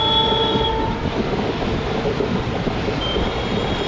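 Passenger train running along the track, heard at its open doorway: a steady, loud rumble of wheels and carriage. A thin, high steady squeal sounds over it in the first second and again near the end.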